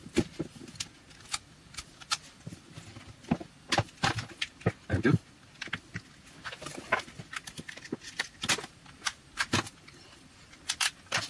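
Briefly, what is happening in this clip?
Irregular sharp clicks and snaps of a utility knife blade and pry tools working the seam of a plastic power bank case to crack it open.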